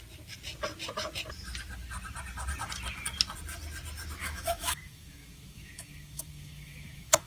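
Hand file scraping in quick, repeated strokes against a folding knife's plastic handle scale and metal liner clamped in a vise; the filing stops abruptly about four and a half seconds in. A few light ticks follow, then one sharp click near the end.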